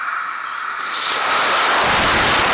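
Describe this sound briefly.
Wind rushing over the microphone of a wingsuit flyer's camera in flight.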